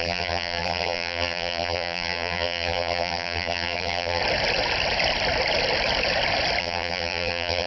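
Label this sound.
water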